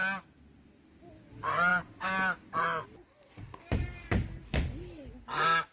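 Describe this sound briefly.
Chinese geese honking loudly in quick runs of three, each honk a short, harsh, pitched call.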